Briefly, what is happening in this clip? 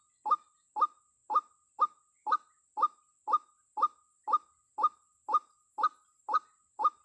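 Female white-breasted waterhen (ruak-ruak) calling, the call used to lure males to a snare.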